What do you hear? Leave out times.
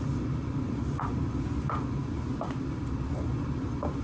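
Stiletto-heeled strappy sandals clicking on a tile floor with each step.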